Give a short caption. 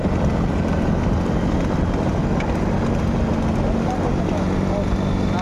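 Motorcycle engine running steadily at speed, with heavy wind rush and indistinct voices mixed in.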